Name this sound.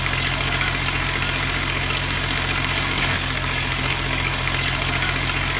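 engine sound effect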